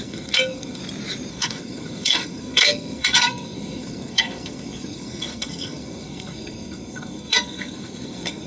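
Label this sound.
frying pan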